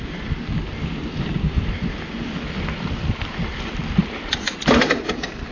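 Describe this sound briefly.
Mountain bike riding noise: wind buffeting the camera microphone over tyres rolling on a dirt trail, with sharp rattles and clicks from the bike.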